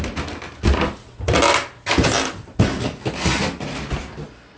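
Footsteps going down a staircase and onto a carpeted floor: a string of irregular thumps, mixed with rustling and rubbing from the phone being carried.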